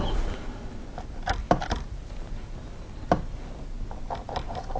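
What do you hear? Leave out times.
Light, irregular clicks and small taps of fingers handling and pressing a thin wooden moulding strip against a wooden model ship hull.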